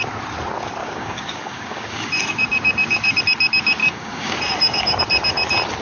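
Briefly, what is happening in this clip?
Handheld metal-detecting pinpointer sounding as it is probed into the soil.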